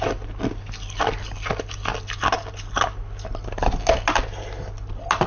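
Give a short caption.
Hard ice being bitten off a block and crunched between the teeth, close up: a run of sharp, irregular cracks and crunches with short pauses, over a faint steady low hum.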